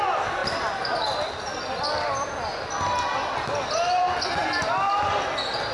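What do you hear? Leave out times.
Indoor basketball game sound: many overlapping voices of players and spectators calling out, a basketball bouncing on the hardwood floor, and several short high sneaker squeaks.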